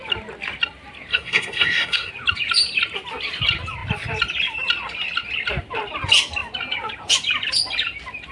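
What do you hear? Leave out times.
Hens clucking, with many short calls overlapping.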